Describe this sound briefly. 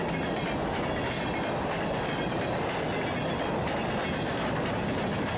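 Empty covered hopper cars rolling past close by: a loud, steady rumble of steel wheels on rail with clickety-clack over the rail joints.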